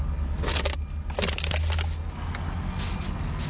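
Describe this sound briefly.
Rubbish being rummaged by hand in a dumpster: plastic bottles and bags crinkling, cardboard boxes shifting and scattered clinks and knocks, over a steady low rumble.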